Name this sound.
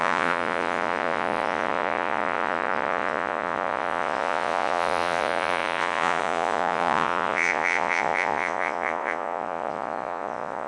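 duck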